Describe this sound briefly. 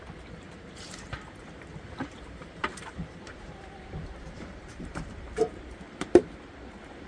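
Scattered light clicks and knocks of objects being handled.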